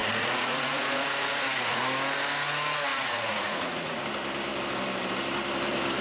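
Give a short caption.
Two-stroke string trimmer engine running on a freshly rebuilt carburetor. Its speed dips and picks up again.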